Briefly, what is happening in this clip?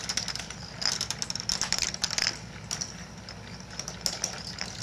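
A large K'nex ball machine running: the motor-driven gears hum steadily while plastic balls roll and clatter through the plastic rods and connectors, giving constant clicks and knocks.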